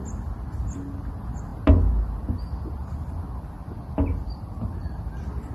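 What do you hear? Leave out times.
Feet stepping onto and off a metal chequer-plate step box.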